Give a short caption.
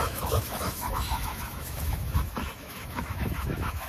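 Dogs panting, with short irregular sniffing and scuffling noises as they move about together.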